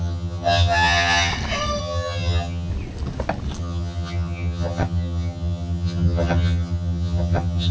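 A rooster crows once, about half a second in: one call about two seconds long, held and then falling in pitch at the end. Faint clicks of eating by hand follow.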